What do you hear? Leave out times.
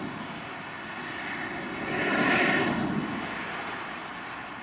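Sulzer diesel engine of a 060-DA (LDE2100) locomotive running hard under load with a freight train.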